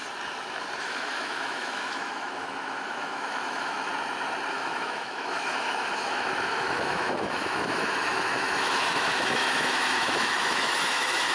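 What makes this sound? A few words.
truck engine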